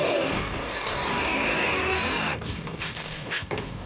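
A vacuum cleaner running with a steady whine that dips briefly in pitch about half a second in. It cuts off abruptly after about two and a half seconds, followed by a few scattered knocks and clicks.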